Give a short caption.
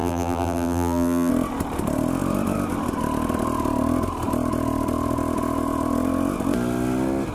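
Dirt bike engine running on a trail ride, its revs rising and falling with the throttle.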